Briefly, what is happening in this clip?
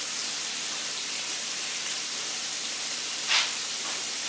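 Food frying in a skillet on an electric stove: a steady sizzling hiss, with a few sharp clicks now and then.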